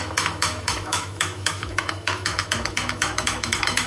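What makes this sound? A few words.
spoon and bowl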